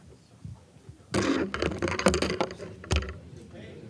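Rustling and handling noises in a lecture hall, starting about a second in, with a sharp click about three seconds in.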